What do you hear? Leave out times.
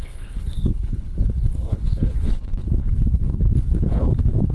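Wind buffeting the camera's microphone: a loud, uneven low rumble.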